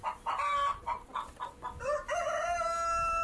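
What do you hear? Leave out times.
Chickens clucking rapidly.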